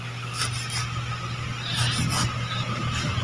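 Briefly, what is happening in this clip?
Kitchen knife scoring the skin of a whole pompano on a wooden cutting board: faint scraping strokes of the blade through the skin, with a few light taps of the knife on the board. A low steady hum runs underneath.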